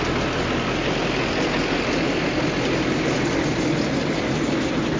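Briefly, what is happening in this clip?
Ursus 1014 tractor's diesel engine running steadily while pulling a Krone round baler through hay. It is heard close up.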